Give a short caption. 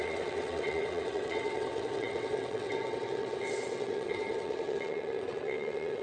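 O-gauge model diesel train running on three-rail track: a steady motor whine over the rumble and clatter of the hopper cars' wheels, fading gradually as the train moves away. A regular high-pitched beeping repeats throughout.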